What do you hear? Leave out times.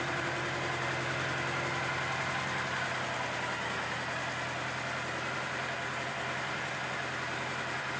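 A 2014 Honda Interstate's 1,312 cc V-twin idling steadily, having just been started.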